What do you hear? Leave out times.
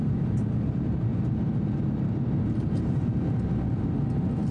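Steady cabin noise of an Airbus A350-900 in its climb after takeoff: the low drone of its Rolls-Royce Trent XWB engines and the airflow around the fuselage, with a faint steady hum.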